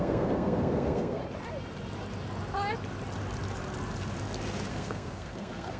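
Wind buffeting the microphone in flight under a tandem paraglider, a loud even rumble that drops away after about a second and a half. About two and a half seconds in there is a short cry from a voice.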